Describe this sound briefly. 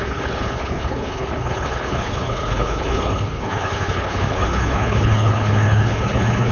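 Heavy diesel engines of a mining excavator and haul truck running, the deep engine note swelling and easing several times as the machines work under load.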